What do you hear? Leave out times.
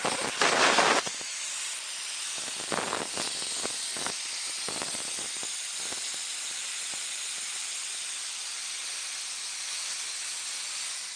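Compressed air hissing out of a scuba cylinder through a burst medium-pressure regulator hose as the tank runs down.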